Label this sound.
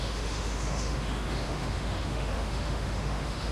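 birds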